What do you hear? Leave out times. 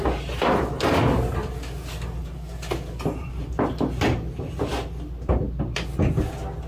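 Scattered knocks, clunks and clicks of hands handling a dryer's plastic control console and parts in a cardboard box.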